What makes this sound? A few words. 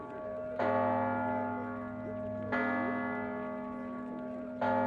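bell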